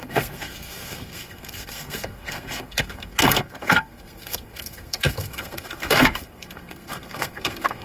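Plastic retaining clips of a 2016 Dodge Dart's dashboard bezel, the cover around the touch-screen monitor and instrument cluster, snapping loose as the bezel is pried off with a plastic trim tool: about six separate sharp clicks and pops, the loudest about three and five and a half seconds in.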